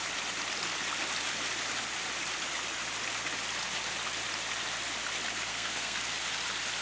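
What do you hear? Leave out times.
Small motorboat under way: a steady rushing of water and air with a low, even engine hum beneath it.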